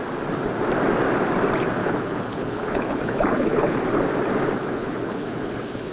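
Rushing, surging water with no distinct tones, swelling in the first second and easing slightly near the end.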